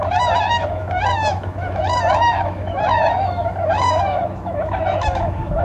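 A flock of swans calling, many high, hooting calls overlapping in a continuous chorus.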